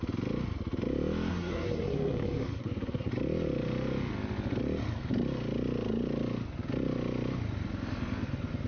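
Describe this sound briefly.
Dirt bike engine running and being ridden, its pitch rising and falling over and over as the throttle is opened and closed.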